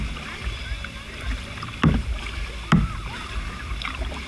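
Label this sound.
kayak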